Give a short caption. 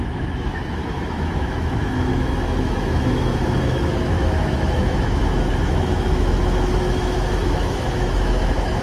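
TransPennine Express Class 185 diesel multiple unit arriving and running past along the platform, its underfloor diesel engines giving a steady drone.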